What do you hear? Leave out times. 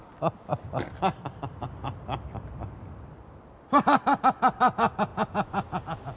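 A man laughing in rhythmic ha-ha-ha bursts, in three long bouts.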